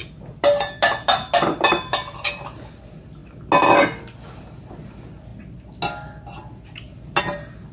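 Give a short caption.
Metal spoon clinking and scraping against a stainless steel bowl.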